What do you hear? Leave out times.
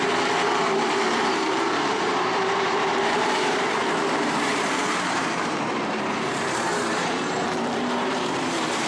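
A pack of late model stock cars racing on a short oval, their V8 engines running loud and continuous, with pitches repeatedly rising and falling as the cars pass and accelerate through the turns.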